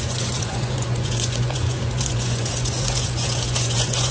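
Packaging being opened by hand: soft, irregular crinkling and tearing of wrapping, over a steady low hum.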